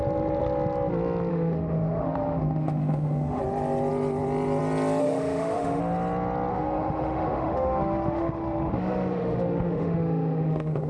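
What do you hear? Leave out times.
Yamaha YZF-R1's inline-four engine on the move through an aftermarket GP exhaust: the revs climb and drop sharply several times with gear changes.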